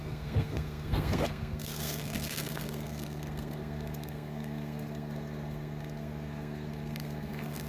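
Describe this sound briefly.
Steady low machine hum from the running homemade heat-pump water-heater system.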